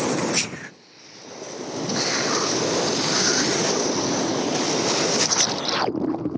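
Roar of a big whitewater rapid heard from a kayak running through it, with water rushing and splashing over the boat. The sound drops and goes dull for about a second, half a second in. It is cut off to a muffled rumble near the end as water washes over the microphone.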